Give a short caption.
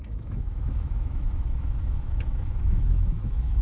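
Low, steady in-cabin rumble of a Daihatsu Atrai Wagon kei van as it moves off.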